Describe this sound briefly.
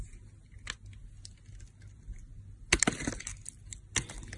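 A snap-off utility knife blade cutting and shaving a bar of soap: irregular crisp scrapes and crackles as slices and chunks break away, with a louder run of cuts late on.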